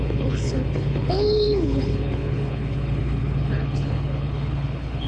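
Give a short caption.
Tractor engine running steadily, heard from inside the cab.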